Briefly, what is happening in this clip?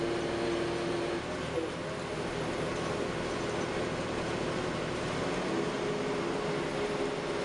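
Cummins ISL diesel engine and Allison B400R automatic transmission of a 2010 Gillig Low Floor BRT bus, heard from inside the passenger cabin while driving: a steady drone and whine that steps in pitch several times, as with gear changes and changes in road speed.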